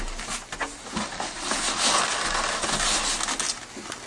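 Soft rustling and scraping of cardboard packaging with a few faint knocks as hands work a glass aquarium out of its box.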